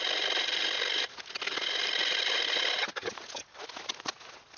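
Bow saw cutting through a thick log with coarse, rasping strokes. It pauses briefly after about a second and a half and stops about two and a half seconds in.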